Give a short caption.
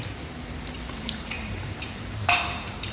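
Chopsticks and utensils tapping and scraping on plates and bowls in scattered light clicks.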